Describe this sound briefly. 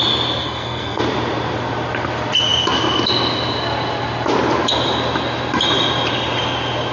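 Tennis ball struck by rackets and bouncing during a rally on an indoor hard court.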